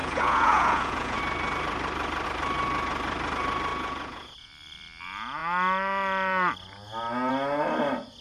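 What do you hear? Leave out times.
A tractor engine runs steadily.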